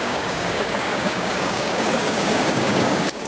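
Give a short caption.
Sea surf washing over rocks: a steady, loud rushing hiss, broken by several sudden brief dips.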